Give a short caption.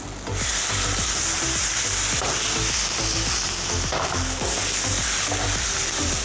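Wooden spatula scraping and stirring thick chilli paste around a non-stick frying pan.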